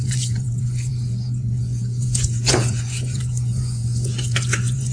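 A chef's knife working through a raw whole chicken on a cutting board: soft scattered cutting and handling sounds with one sharper knock nearly three seconds in, over a steady low hum.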